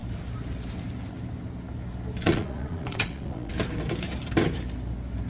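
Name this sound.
wooden spoon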